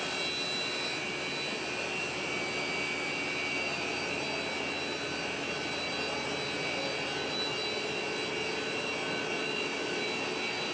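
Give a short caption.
Steady, loud running noise of an industrial shear cross-cutting line and its roller conveyor, with several steady high-pitched whines over an even mechanical rush.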